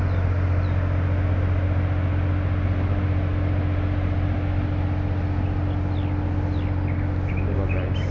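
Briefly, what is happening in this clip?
Steady, loud, low machine hum with a constant drone over a haze of noise, unchanging throughout.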